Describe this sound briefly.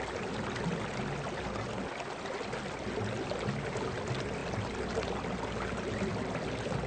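Shallow river current rushing and splashing over a gravel bed, heard at the water's surface.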